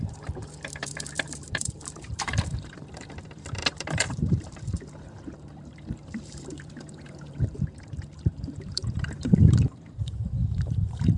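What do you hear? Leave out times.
River water splashing and dripping as a wet cast net is hauled by hand over the side of a wooden boat, with scattered knocks on the boat's planks.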